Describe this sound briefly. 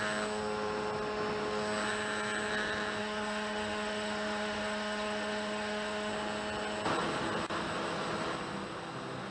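Electric motor and pusher propeller of an FX-61 flying-wing model plane, heard from its onboard camera.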